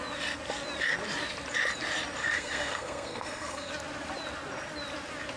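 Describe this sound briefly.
Insects buzzing steadily in the forest.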